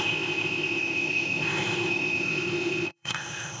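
Wet-and-dry vacuum cleaner running steadily with a high whine, vacuuming out a plastic water tank after pressure washing. The sound cuts off abruptly about three seconds in.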